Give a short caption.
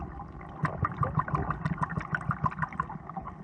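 A diver breathing underwater through a Blu3 Nemo surface-supplied regulator: a low rumble on each breath.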